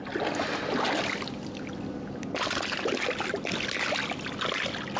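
Feet stepping and splashing through shallow river water at the bank: quiet at first, then a quick run of splashes and sloshing from about two and a half seconds in.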